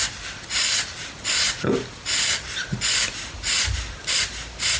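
Black felt-tip marker drawing short hatching strokes on sketch-pad paper: a scratchy stroke about every half second, quickening near the end. One brief louder sound comes about two seconds in.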